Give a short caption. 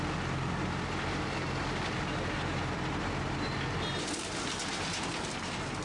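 JCB backhoe loader's diesel engine running steadily as its bucket pulls down a roadside shop structure.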